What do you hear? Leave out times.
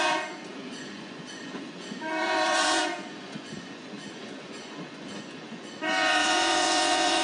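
Horn of an Alco S1 diesel switcher locomotive sounding a long blast, a short one and another long one. Under it the steady rumble and clatter of the train riding the rails.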